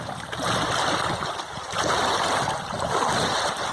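Small lake waves lapping and splashing against the rocks at the water's edge, swelling and easing every second or so.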